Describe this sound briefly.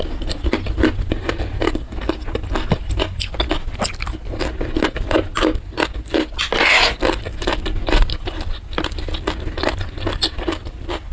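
Close-miked eating sounds: wet chewing of seafood kwetiau noodles broken by crisp crunching bites.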